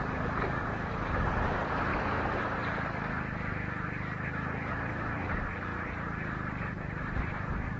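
Small waves washing and lapping on a sandy, stony shore, a steady hiss with a low rumble from wind on the microphone.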